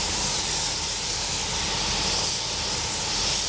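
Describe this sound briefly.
Compressed-air paint spray gun hissing steadily as paint is sprayed onto the car body.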